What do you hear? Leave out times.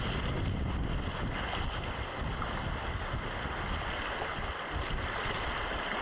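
Wind buffeting the microphone over the steady rush and splash of river water around inner-tube rafts.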